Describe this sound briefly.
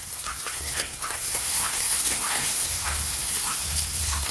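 Whole boiled eggs frying in oil in a small iron kadai over a wood fire.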